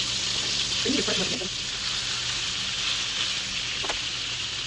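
Asparagus-stuffed chicken thighs searing in hot oil in a skillet, a steady sizzle. A brief murmur of a voice comes about a second in, and a light click near the end.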